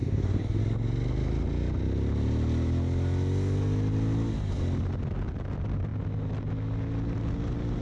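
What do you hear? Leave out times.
Suzuki DL1000 V-Strom's V-twin engine heard from the rider's seat while cornering.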